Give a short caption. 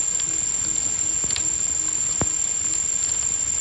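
Parrots moving and pecking among dry branches and leaf litter: scattered light clicks and scratches, with a few brief squawks.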